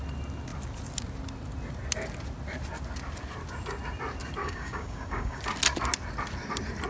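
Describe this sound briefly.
A dog panting quickly and rhythmically.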